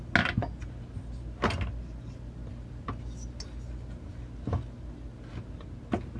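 Hands handling the plastic chainsaw body and parts: about five scattered small clicks and knocks, over a steady low hum.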